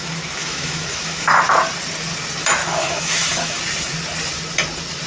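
Steel ladle stirring a thin, sizzling masala gravy in a kadai, with two sharp clinks of the ladle against the pan, about two and a half seconds in and again near the end.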